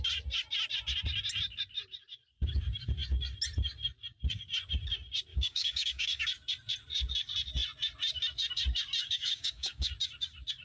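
A dense chorus of small frogs calling from a flooded rice paddy: many rapid, overlapping pulsed calls, broken by a brief gap about two seconds in. Dull low thumps sound underneath.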